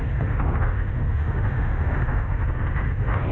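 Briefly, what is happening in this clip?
Strong storm wind buffeting the microphone: a loud, steady rumble with a rushing hiss over it.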